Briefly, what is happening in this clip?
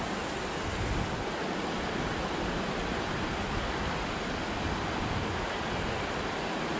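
Steady rush of flowing river water: an even, unbroken noise with an uneven low rumble beneath it.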